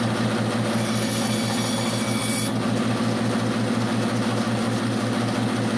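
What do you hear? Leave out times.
Bandsaw running steadily with a constant motor hum.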